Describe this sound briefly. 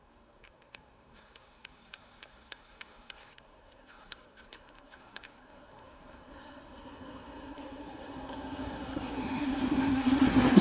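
A ChME3 diesel shunting locomotive with a passenger coach approaches, passes close by and draws away. The engine's steady drone builds as it nears.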